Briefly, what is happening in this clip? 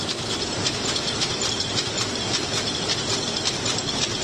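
Automatic paper tray forming machine (KY-B) running at production speed as it erects paperboard boxes, a rapid, even mechanical clatter that keeps up without a break.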